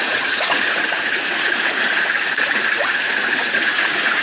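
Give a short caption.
Water trickling steadily into a pond, with scattered sharp slaps and pops at the surface as sturgeon and carp take floating food pellets.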